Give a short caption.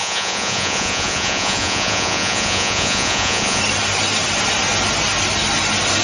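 Cork cap assembly machine running.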